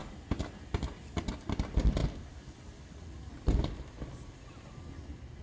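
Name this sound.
fireworks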